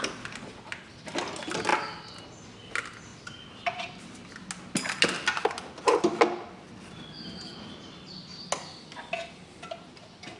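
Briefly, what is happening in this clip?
Irregular clicks, knocks and rattles of plastic connectors and wiring-harness clips being handled and unclipped in a car's engine bay.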